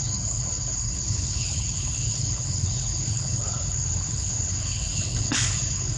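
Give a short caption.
Steady, high-pitched drone of forest insects, unbroken throughout, over a low background rumble.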